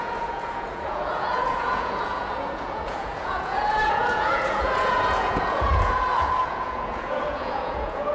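Repeated dull thuds of bare feet on the sparring mat and kicks landing on padded taekwondo chest protectors, with a heavier thump about five and a half seconds in. Voices call out across a large, echoing sports hall.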